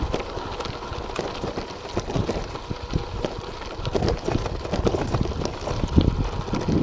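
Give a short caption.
Bicycle riding over a gravel track, with wind buffeting the microphone in irregular gusts and a faint steady hum underneath.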